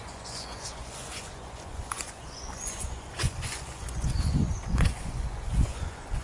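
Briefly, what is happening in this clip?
Footsteps on a muddy woodland path covered in leaf litter and twigs. Scattered light clicks and cracks come first.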